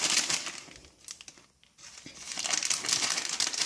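Chocolate wrapper crinkling as it is unwrapped by hand, in two spells with a short quiet pause about halfway through.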